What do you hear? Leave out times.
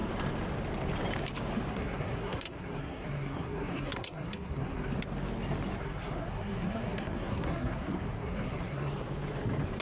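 4x4 off-road vehicle driving over a rough gravel track: a steady engine hum and road noise, with scattered knocks and rattles from the bumps.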